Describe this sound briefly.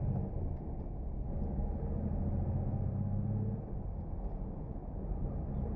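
Ford Aero Willys's six-cylinder engine pulling in third gear, heard from inside the cabin along with road noise.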